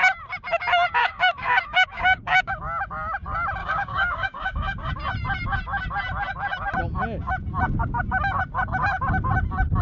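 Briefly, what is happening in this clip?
Goose call blown in fast, rhythmic honks and clucks, with geese honking, through most of the stretch.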